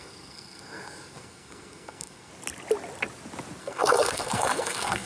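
A hooked largemouth bass thrashing at the water's surface, with a burst of splashing about four seconds in.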